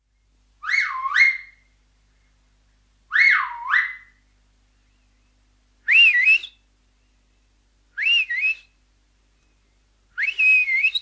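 Five short, loud finger whistles, each gliding up and down in pitch. The first two swoop low-high-low-high, and the last three are higher and more wavering.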